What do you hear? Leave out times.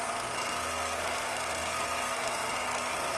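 A 16mm film projector running: a steady mechanical whirr with a thin, even high tone over it.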